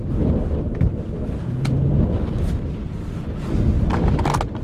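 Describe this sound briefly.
Storm wind and rain buffeting a parked SUV, a low rumble that rises and falls, with several sharp knocks as plastic food tubs and produce are set down on a wooden counter inside.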